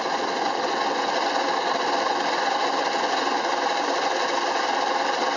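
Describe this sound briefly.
Steam-driven circular saw cutting wood.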